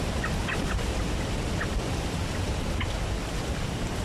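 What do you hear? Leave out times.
Caged trao trảo birds chirping: scattered short, high chirps, with two quick runs of rapid chirps, over a steady background hiss.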